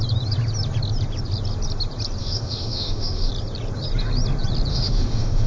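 Many small birds chirping over a steady low hum: a wind turbine heard from about 1 km away on a calm day.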